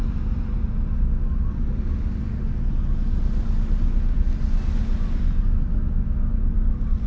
Helipad, Port de Dunkerque
Helipad, Dunkirk harbour, P&O European Seaway leaving the Charles de Gaulle lock to the left, surf, seagulls and the crane at the floating dock - MOTU traveler Mk3, Rode NT-2A.